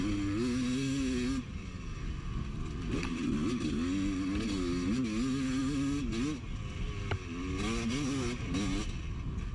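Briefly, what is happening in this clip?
Honda CR250 two-stroke dirt bike engine under hard riding on a trail.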